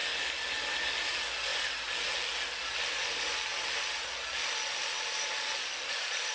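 Ratchet wrench clicking in a fast, continuous run, turning the engine's crankshaft to bring it back to top dead centre.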